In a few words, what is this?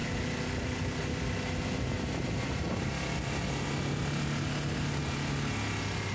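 motorcycle engine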